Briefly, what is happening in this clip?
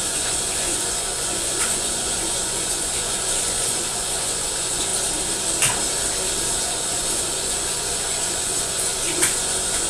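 Water running from a tap into a bathroom sink, a steady hiss.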